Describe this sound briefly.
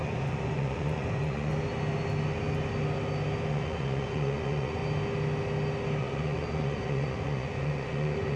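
John Deere 8260R's six-cylinder diesel engine running hard, heard from inside the cab, with a steady whine above the engine note. It is labouring under the heavy draft of a 4-metre subsoiler in compacted ground, with about 19% wheel slip.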